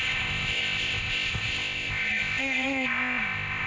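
A flying insect buzzing close to the microphone, one loud continuous drone that wavers up and down in pitch and stops abruptly at the end.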